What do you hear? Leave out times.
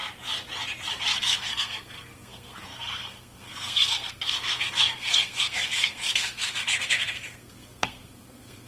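Nozzle of a squeeze bottle of craft glue rasping across cardstock in quick rubbing strokes as glue is run along a paper piece.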